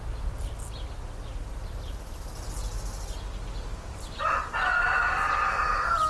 Srem, Andrew's house, backyard - backyard in the morning
Gmina Śrem, Poland, 12 August 2012